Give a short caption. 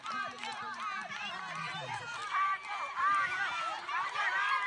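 A group of women shouting and calling out over one another, many high voices overlapping throughout.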